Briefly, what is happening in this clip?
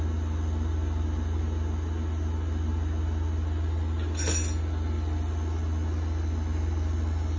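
Rotary pen tattoo machine running with a steady low hum while it works ink into skin.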